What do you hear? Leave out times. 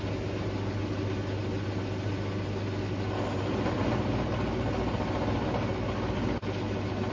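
Milling machine running.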